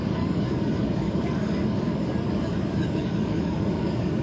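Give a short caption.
Steady cabin noise inside a Wizz Air Airbus airliner descending on approach, heard beside the wing engine: an even, low drone of the jet engine and rushing airflow.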